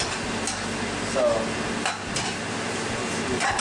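Metal spatula knocking and scraping against a wok as noodles are stir-fried, a handful of short sharp clinks spread through, over a steady hiss of frying on a high gas flame.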